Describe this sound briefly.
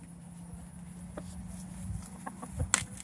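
Chickens clucking softly and sparsely while foraging, with a few sharp clicks.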